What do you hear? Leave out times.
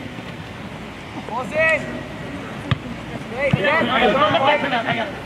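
Shouting voices of soccer players and sideline spectators calling during live play on an open field.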